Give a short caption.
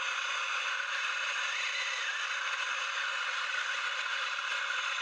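Handheld MAPP gas torch burning with a steady hiss while brazing copper refrigerant pipe onto a fridge compressor's port.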